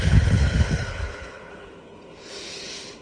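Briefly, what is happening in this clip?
A woman breathing slowly and deeply in a yoga forward bend.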